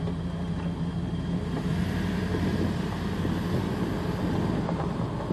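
2001 Dodge Ram 2500's 5.9-litre V8 gas engine running steadily at an even pitch.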